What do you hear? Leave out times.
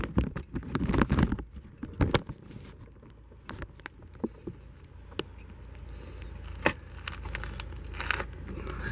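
Metal clinking and rattling of bolts and hand tools as a new water pump is bolted onto a boat's V8 engine.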